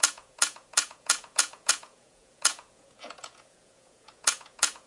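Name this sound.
laser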